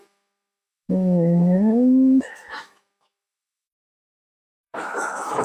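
A short knock as the combat robot is set down on the floor scale, then a man's hummed "hmm", about a second long, rising in pitch.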